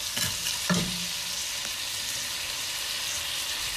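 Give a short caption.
Green peas sizzling in a hot enameled cast-iron pot while being stirred with a wooden spoon.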